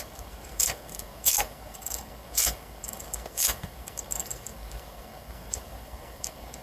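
Lock pick scraping and clicking against the pins inside a Medeco Biaxial six-pin lock: a few short scratchy strokes over the first four seconds, the loudest about a second apart, then only faint ticks.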